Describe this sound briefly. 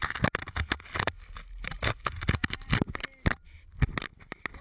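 Water splashing and churning right against an action camera's microphone as a swimmer plunges into a river and scrambles back out, with many hard knocks and bumps of the camera being handled.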